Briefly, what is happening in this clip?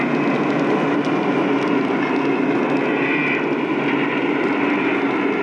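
Lionel O gauge ES44 diesel locomotives running past, their onboard sound systems giving a steady diesel engine drone.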